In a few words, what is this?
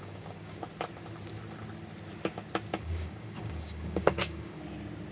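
phone repair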